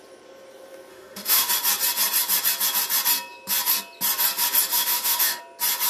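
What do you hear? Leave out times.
Wire brush scrubbing slag off a fresh stick weld bead on thin galvanized steel tubing. It goes in quick back-and-forth scraping strokes, in several runs with short pauses between them.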